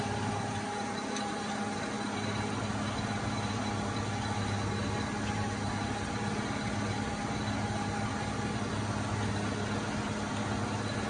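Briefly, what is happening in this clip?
The six-cylinder diesel engine of a Zetor 16245 tractor running steadily under load while pulling a plough, heard from the cab.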